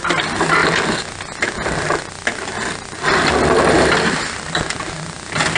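Hand tools and metal parts being worked under a backhoe during a hydraulic pump removal: irregular clinks, taps and scrapes, with a louder scrape and knock about three and a half seconds in.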